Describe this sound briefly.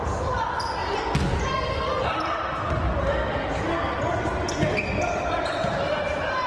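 Futsal ball being kicked and bouncing on a wooden sports-hall floor, a few sharp thuds standing out, under the echoing calls and shouts of children and coaches in a large hall.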